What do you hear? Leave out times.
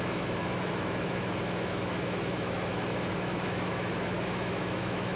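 Flour packing machinery running in a loud, steady drone: a constant low hum under an even mechanical hiss, unchanging throughout.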